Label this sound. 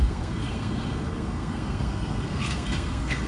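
traffic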